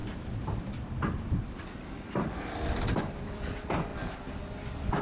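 Several sharp knocks and clunks at irregular intervals over a steady low rumble.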